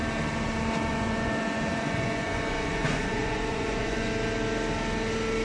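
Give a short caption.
Hydraulic cardboard baler running.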